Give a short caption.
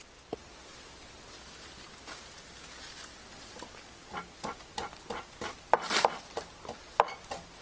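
Hand food preparation: scattered light clicks and knocks.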